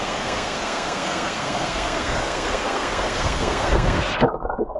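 Rushing water of a waterfall, a steady loud hiss, with low buffeting on the microphone from about three and a half seconds in. A little past four seconds the hiss suddenly turns muffled.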